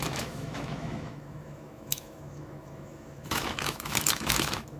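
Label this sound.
rustling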